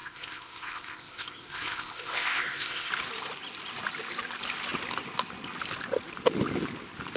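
Small waves lapping faintly on a pebble shore, with scattered light clicks and rustles from hands handling fishing tackle and bait. The wash grows louder near the end.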